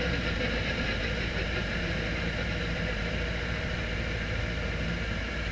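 Radical SR3-RSX race car's engine idling steadily in first gear as the car rolls to a stop, a low hum under a steady hiss.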